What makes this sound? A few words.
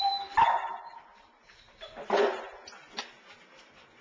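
dog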